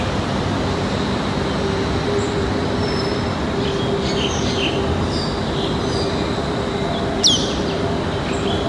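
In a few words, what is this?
city ambience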